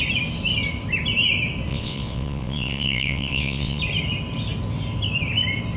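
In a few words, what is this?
animal calls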